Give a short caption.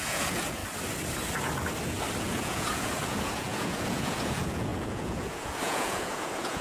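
Steady rush of rough, breaking sea waves in a harbour inlet, with wind noise on the microphone.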